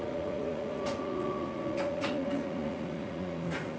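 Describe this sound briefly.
Electric traction drive of a DB class 425 multiple unit whining with tones that fall steadily in pitch as the train slows to a stop, over rolling wheel noise.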